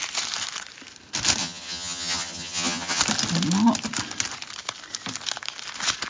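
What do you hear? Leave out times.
Small self-seal plastic bags full of square diamond-painting drills crinkling and rustling as they are handled and squeezed. The crackle is irregular.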